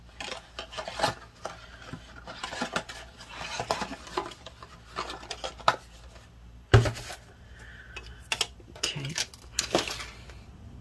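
Epoxy tubes and small tools being picked up and put away on a workbench: scattered light clicks, rattles and rubbing of small hard objects, with one sharper knock about six and a half seconds in.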